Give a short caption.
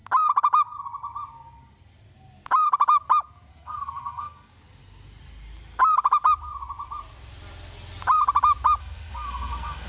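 Zebra doves (perkutut) cooing.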